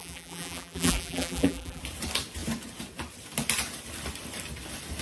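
A cardboard shipping box and its packing material being opened and handled: light, scattered rustling with a few sharp clicks.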